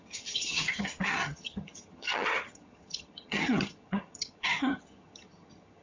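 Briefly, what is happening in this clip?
People eating raw lemons.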